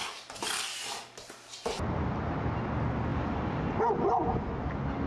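Two large black dogs scuffling in rough play on a wooden floor. The sound then switches suddenly to a steady outdoor rumble, and a dog gives a short run of barks about three and a half seconds in.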